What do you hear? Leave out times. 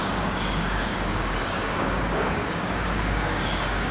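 Steady background noise with a low hum, with faint short high chirps now and then.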